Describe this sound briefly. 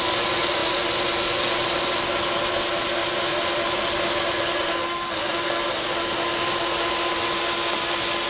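Lego Technic electric motors and plastic gears whirring steadily as they drive the model cars' moving rigs.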